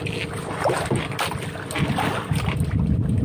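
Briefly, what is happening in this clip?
Motorised outrigger boat's engine running steadily under way, under wind and water noise, with a few sharp knocks.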